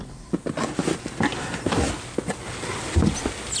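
Cardboard shipping box and plastic bubble-wrap packaging being handled: irregular crinkles, rustles and small clicks, with a heavier thump a little after three seconds.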